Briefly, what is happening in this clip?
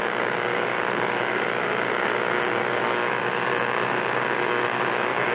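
CB radio receiver with the squelch open, giving steady static hiss from its speaker with a few faint steady tones mixed in. It is the sound of a channel with no station coming through strongly: the signal meter needle sits near zero.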